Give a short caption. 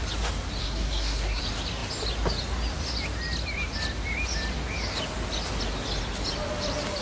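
Outdoor ambience of small birds chirping, with many short high chirps and a few brief whistled notes throughout, over a low steady rumble.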